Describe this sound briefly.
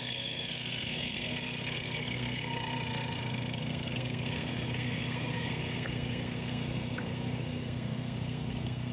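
Gasoline engine of a Timbery M100 portable bandsaw mill running steadily, with two short spells of hissing over it.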